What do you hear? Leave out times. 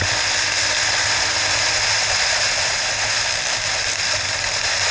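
Steady rush of wind buffeting a helmet-mounted camera on a moving motorcycle, with the bike's engine running faintly underneath.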